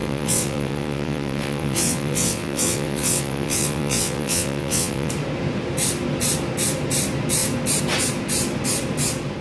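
Aerosol spray paint can sprayed in quick short bursts, about three a second, with short pauses about a half and five and a half seconds in; the spraying stops just before the end.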